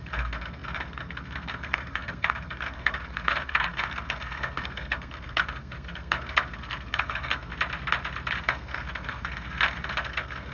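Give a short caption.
Rain pattering on the hood-mounted camera and the car's bonnet: a dense, irregular ticking over the low, steady hum of the car's idling engine.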